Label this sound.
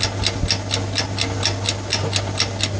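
clock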